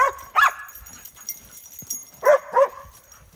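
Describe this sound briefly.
Dogs barking at a horse in quick, repeated bursts of several barks at a time, with short pauses between bursts.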